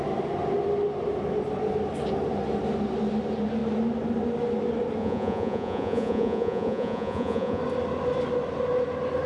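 SkyTrain car running along the guideway, heard from inside the car: a steady rumble of wheels on the rails with the linear induction motor's whine gradually rising in pitch.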